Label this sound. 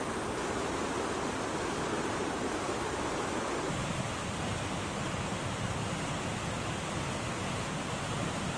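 river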